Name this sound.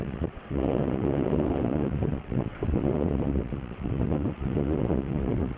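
wind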